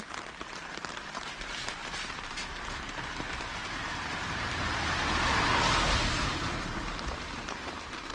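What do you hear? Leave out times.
Steady light rain with many small drops ticking.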